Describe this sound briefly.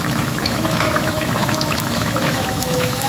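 Battered banana fritters deep-frying in hot oil in a wok: a steady sizzle of bubbling oil, full of small crackles and pops.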